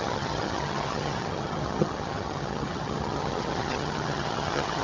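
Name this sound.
stream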